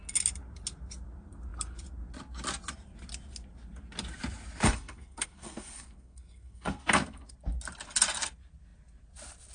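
Metal cutlery and small camp cookware clinking and rattling as they are put away, with a few knocks of a kitchen drawer being pulled open and items dropped into it.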